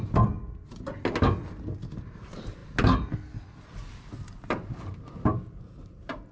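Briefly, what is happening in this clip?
Irregular knocks and clunks as the rear roller of an AMF 82-30 pinsetter's pit carpet is pushed and worked against the machine's frame to line it up with a hole.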